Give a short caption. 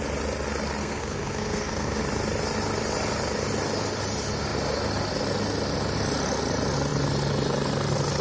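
Helicopter running and taking off: a steady engine and rotor noise with a thin high whine throughout.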